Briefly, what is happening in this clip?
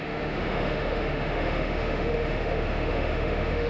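John Deere 2750's four-cylinder diesel engine running steadily while the tractor pulls a wheel hay rake, heard up close from on the tractor.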